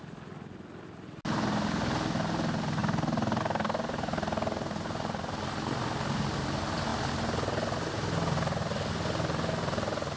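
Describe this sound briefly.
CH-53E Super Stallion heavy-lift helicopter hovering with an external load, its three-turbine engines and rotors making a steady deep drone.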